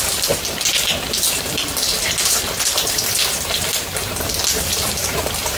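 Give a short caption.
Steady rain falling, a soft even hiss with many distinct drops ticking through it.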